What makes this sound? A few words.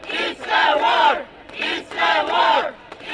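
crowd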